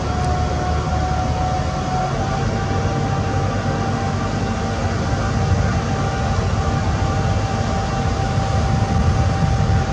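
Heavy lifting machinery running steadily: a low engine rumble under a constant high whine, from the crane lowering a ship's propeller blade.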